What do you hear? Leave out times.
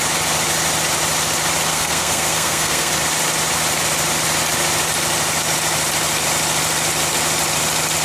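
Sawmill band saw's drive engine running steadily.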